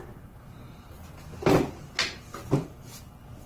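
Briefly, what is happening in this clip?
Delta 10-inch compound miter saw being moved by hand with the motor off, its metal parts knocking against their stops.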